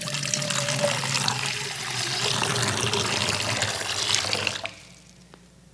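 Water poured in a stream from a pitcher held high into a baptismal font, splashing steadily into the bowl and stopping suddenly about five seconds in.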